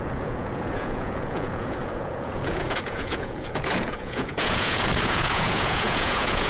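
Loud, steady rushing road noise from a moving vehicle, recorded by its dashcam. About four and a half seconds in it turns louder and harsher as the vehicle collides with an oncoming truck, and it cuts off abruptly near the end.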